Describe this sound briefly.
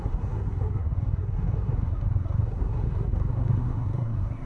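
Honda CB150F single-cylinder motorcycle on the move, its engine running steadily under wind rumble on the microphone.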